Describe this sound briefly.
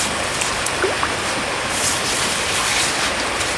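Stream water running steadily, with scattered light ticks and small splashes over it.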